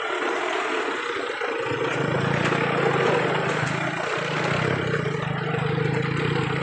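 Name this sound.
truck engine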